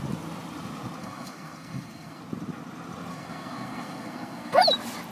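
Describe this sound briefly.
A dog panting over a steady background hum.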